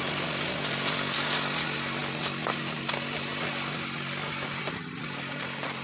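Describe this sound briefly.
A small petrol tractor ploughing with a rotavator, its engine running with a steady hum that slowly grows fainter.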